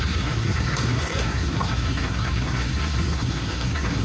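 A metal spoon scooping sauced ziti pasta from a pot into a glass baking dish: soft wet scraping with a few light clicks about a second in.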